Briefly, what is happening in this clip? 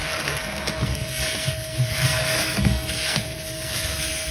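Gloved hands pressing into thick soap foam and squeezing a sudsy natural sea sponge: soft wet squishing and crackling of foam that swells and fades with each squeeze.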